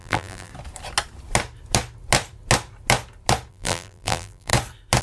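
Steel combination pliers bashing the hard plastic case of a Now TV streaming box: a steady run of about a dozen sharp knocks, roughly two and a half a second, struck to force the clipped-shut case apart.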